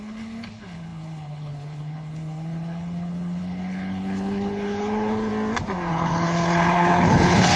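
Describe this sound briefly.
Rally car engine accelerating hard on a gravel stage, rising in pitch with two gear changes, growing louder as the car approaches and loudest as it passes.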